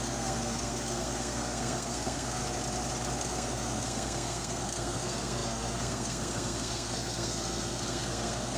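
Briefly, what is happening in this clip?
Wheat thresher running steadily, powered by a Belarus 510 diesel tractor, with a continuous engine-and-machinery hum.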